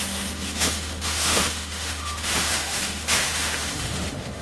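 Thin plastic bag crinkling and rustling as it is pulled off a stainless steel pot, in a run of irregular crackly bursts.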